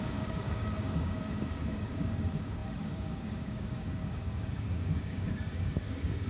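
Trenitalia regional passenger coaches rolling slowly along a station platform, a steady low rumble of wheels on rails with a couple of faint clicks.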